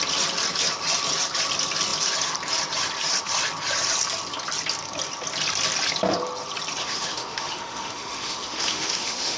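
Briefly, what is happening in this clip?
Tap water running into a stainless steel sink while a vacuum cleaner floor head is rinsed and scrubbed by hand.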